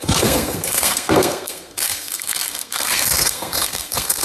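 Clear plastic wrap crinkling and rustling in irregular bursts as a new mop handle still wrapped in film is handled, loudest about a third of a second and just over a second in.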